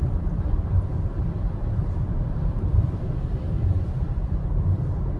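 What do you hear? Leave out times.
Steady low rumble of road and engine noise inside a car cabin cruising at highway speed.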